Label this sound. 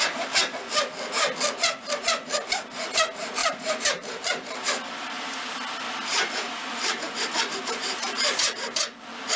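wood file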